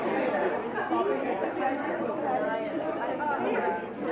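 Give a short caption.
Indistinct chatter of many people talking at once, a steady hubbub of overlapping voices with no single speaker standing out.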